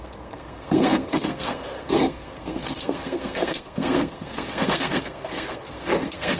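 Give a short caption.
Moulding sand being rubbed by a gloved hand through a metal sieve (riddle) over a wooden moulding box, a run of scratchy rasping strokes that sift fine facing sand onto the pattern.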